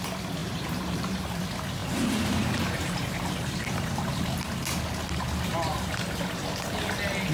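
Water running steadily from a garden hose, with a few sharp clicks in the middle and brief faint voices.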